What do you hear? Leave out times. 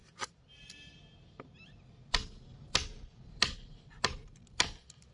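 Steel wood chisel being struck repeatedly, cutting into timber.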